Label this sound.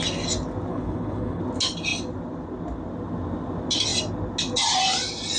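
spatula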